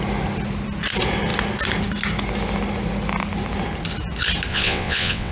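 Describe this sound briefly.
Light metal clicks and taps, scattered and irregular, from a storm door handle set as it is turned over in the hands, its pieces shifting against each other.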